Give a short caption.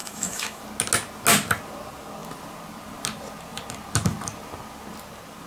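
Small plastic Lego bricks and plates being handled and pressed together by hand, making sharp clicks. The clicks come in three short clusters.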